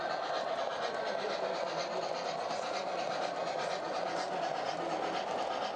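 O-gauge model freight trains rolling past close by, a steady rattle of metal wheels on the track with rapid clicking over the rail joints.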